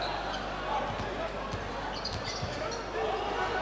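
Basketball being dribbled on a hardwood court, a few separate bounces, over the steady background noise of an arena crowd.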